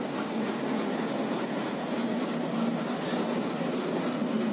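Passenger train running along the rails: a steady loud rumble with the wheels clattering over the rail joints.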